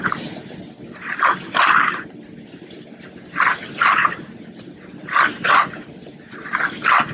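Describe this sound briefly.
A cord on the Tunisian crochet work brushing and tapping against the filming board as the return pass is worked.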